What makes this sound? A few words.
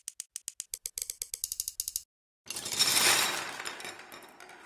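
clicks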